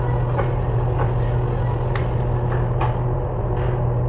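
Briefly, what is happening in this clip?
A steady low mechanical hum, with scattered light clicks and knocks of metal parts and tools being handled at a forklift's drive gearbox.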